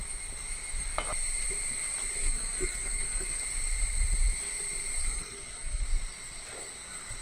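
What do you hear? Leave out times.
Jackfruit pieces simmering in jaggery syrup in a large metal pan over a wood fire.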